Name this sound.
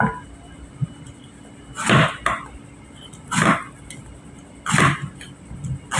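knife chopping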